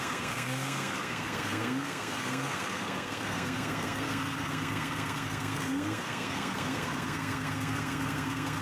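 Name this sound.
snowmobile engine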